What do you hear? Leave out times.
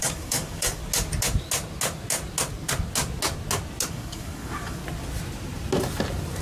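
Hand tools working at an engine's camshaft seal bore while the old cam seal is removed.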